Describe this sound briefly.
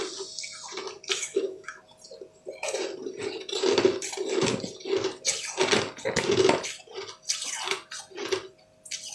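Close-up crunching and chewing of sugar-crusted jelly candy balls: many sharp crackling crunches as the crystal crust breaks.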